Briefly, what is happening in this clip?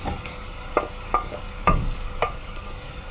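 Spatula stirring and scraping diced onion and peppers in a pot, with a few irregular light knocks against the pot, over a low sizzle of the vegetables sautéing in oil.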